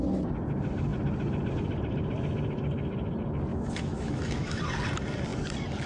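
Spinning reel being cranked, a fine rapid ticking, then louder rustling and clicking handling noise from about three and a half seconds in as a hooked crappie is reeled in, over a low rumble.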